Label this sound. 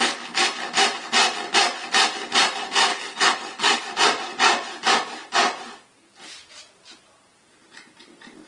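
handsaw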